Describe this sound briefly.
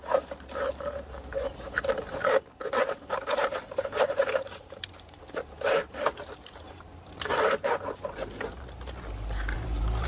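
Hammer drill with a tube bit cutting a channel through hollow clay brick, its motor speeding up and slowing in spurts.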